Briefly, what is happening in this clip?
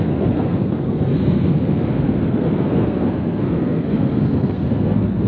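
Wind buffeting the microphone of a camera on a moving motorcycle: a loud, steady rumble that does not let up.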